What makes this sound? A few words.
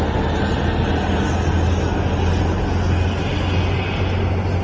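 vehicle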